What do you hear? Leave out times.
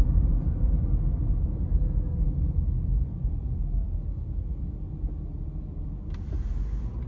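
Engine and tyre road rumble heard from inside a moving car's cabin.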